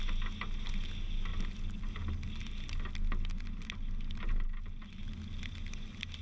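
Raindrops ticking sharply and irregularly close to the microphone while a Nissan 350Z drives a wet road, over a steady low rumble of wind and road noise.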